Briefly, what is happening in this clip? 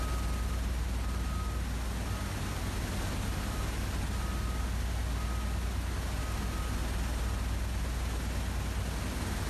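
Drilling-mud shale shaker and its surrounding rig machinery running, a loud, steady low hum.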